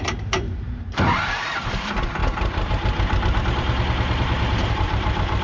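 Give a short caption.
Belarus 250AS tractor's diesel engine starting: a few clicks.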